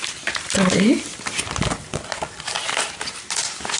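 Plastic page sleeves of a scrapbook crinkling and crackling as pages are handled and turned, a run of small irregular clicks and rustles. About a second in, a short pitched voice sound that dips and rises is the loudest thing.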